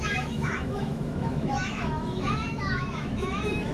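Steady low running rumble of a moving MRT train heard from inside the carriage, with high-pitched children's voices calling and chattering over it several times.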